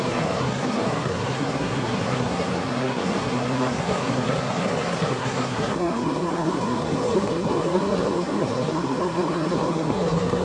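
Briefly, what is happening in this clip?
Fire truck's diesel engine running steadily, a constant loud mechanical drone.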